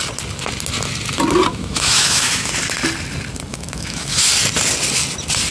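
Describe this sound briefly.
Small twig-and-branch campfire crackling under a hanging cooking pot, with irregular sharp pops and short bursts of hiss.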